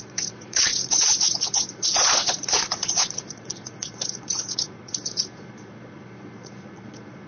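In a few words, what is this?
card pack wrapper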